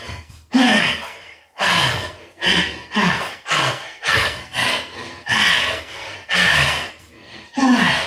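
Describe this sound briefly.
A man breathing hard from exertion during push-up squats.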